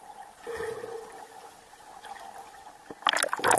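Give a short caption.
Swimming-pool water heard from below the surface.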